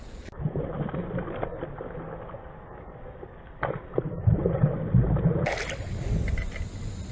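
A hooked bass thrashing and splashing at the water's surface close to a kayak. A few heavy thumps about halfway through are the loudest part, and a brief splash follows near the end.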